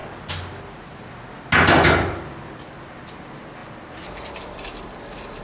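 A short, sharp bang about one and a half seconds in, made of a few quick knocks close together, with a single click a little before it and faint scattered clicks near the end.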